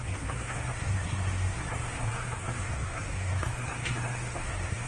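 Pot of beef shank broth with cabbage and corn at a rolling boil: steady bubbling with many small pops over a low steady hum.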